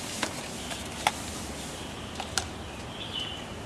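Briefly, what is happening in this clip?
Scattered sharp clicks and taps of a plastic additive bottle and the engine's oil filler cap being handled, over a steady outdoor background, with a couple of short bird chirps.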